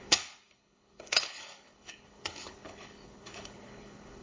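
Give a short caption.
A scored mirror sheet being snapped apart by hand along its score lines: a series of sharp cracks and clinks as pieces break off.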